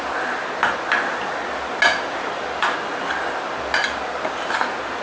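Metal spoon clinking and scraping against a glass bowl while stirring dry gram flour: a handful of sharp, irregular clicks about a second apart, the loudest about one and a half seconds in.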